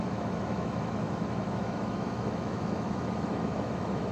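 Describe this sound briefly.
2012 Rheem 4-ton heat pump outdoor unit running steadily in cooling mode: the condenser fan's even rush of air with a low hum underneath.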